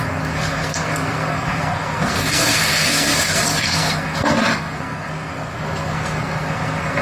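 Water running from a kitchen tap for about two seconds, over a steady low hum, followed by a short loud sound about four and a half seconds in.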